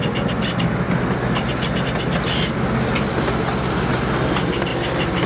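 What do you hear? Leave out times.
Miniature railway train, hauled by a miniature Class 55 Deltic locomotive, running along the track: a steady rumble of wheels on rail with recurring light clicks and a low steady hum.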